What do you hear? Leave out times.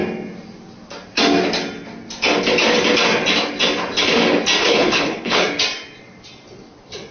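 Sliding bolt latch and wire door of a metal cage rattling and clanking as a cat paws and pulls at the bolt.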